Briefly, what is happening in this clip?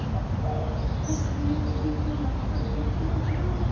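Outdoor ambience: a steady low rumble with scattered short bird chirps.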